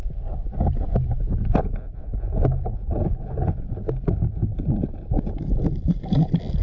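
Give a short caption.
Underwater sound picked up by an action camera in its housing: a steady, muffled rumble of water moving past the camera, studded with sharp clicks and crackles.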